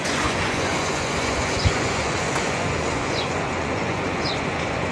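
Steady outdoor noise, with a few short, high, falling bird chirps scattered through it and a single soft thump about two seconds in.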